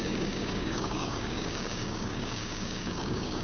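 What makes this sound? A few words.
welding torch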